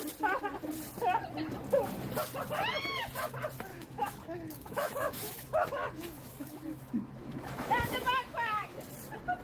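Water splashing and sloshing in a small tarp-lined truck-bed pool while water pistols are squirted. Excited shouts and squeals of playing children and adults ride over it, with a long rising-and-falling yell about two and a half seconds in and another burst of calls near the end.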